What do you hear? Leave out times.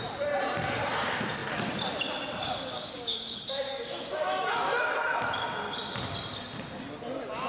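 Live basketball play in an echoing sports hall: the ball bouncing on the wooden court, short high squeaks of shoes on the floor, and players' and coaches' indistinct shouts.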